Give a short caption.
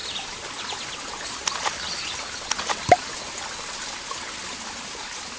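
Running, trickling water with scattered faint high bird chirps.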